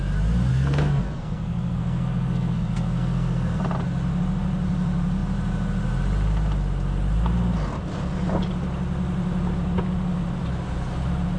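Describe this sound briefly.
A 4x4's engine running low and steady as it crawls up a rocky dirt trail, with a few short knocks and clatter along the way.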